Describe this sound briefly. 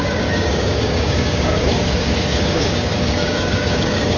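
Rotary ampoule washing machine running: a steady mechanical hum with a fast, even ticking of the ampoule grippers and feed.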